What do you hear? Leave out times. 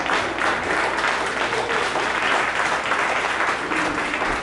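Audience applauding, a dense crackle of many hands clapping that keeps going without a break.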